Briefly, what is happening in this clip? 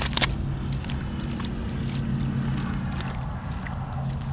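Alligator snapping its jaws on a redfish carcass in the water.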